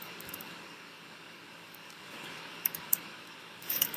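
Computer keyboard keys clicking: a few scattered keystrokes over a faint steady hiss.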